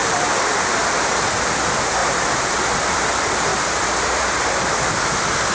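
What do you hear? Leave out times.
Steady rush of water pouring down the granite walls of a 9/11 Memorial reflecting pool, a constant even roar of falling water.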